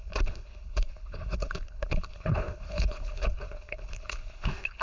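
Underwater knocks and clicks from a speared mahi-mahi struggling against the spear and gear at close range, heard through the camera's housing: an irregular run of sharp hits with low thumps, about two a second.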